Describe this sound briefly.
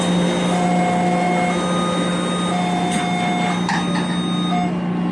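Cabin noise of a Taipei Metro train running: a steady low hum and rumble.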